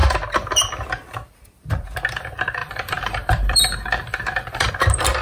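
Hand-cranked die-cutting machine rolling acrylic cutting plates with a steel die and cardstock through its rollers: rattling and clicking of the crank and plates, with a brief pause about a second in, a few louder knocks and a couple of short high squeaks.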